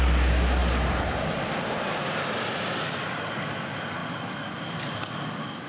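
A deep rumbling boom that hits suddenly and holds for about two seconds, then thins into a broad rushing noise that slowly fades away.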